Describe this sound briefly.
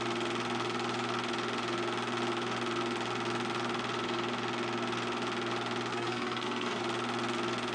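Steady mechanical hum and whir of a running film projector, even in level and pitch throughout.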